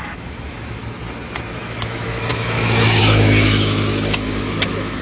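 A motor vehicle passes on the road, its engine swelling to its loudest about three seconds in and then fading. Five sharp knocks of a large curved knife chopping fish on a wooden stump block are spread through the sound.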